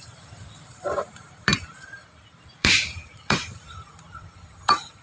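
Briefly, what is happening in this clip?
Butcher's knife chopping beef on a wooden log chopping block.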